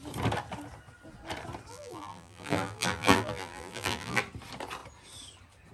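Hard plastic toy dump truck being handled on a wooden table, giving a scatter of separate clicks and knocks as its tipper bed is lifted and moved.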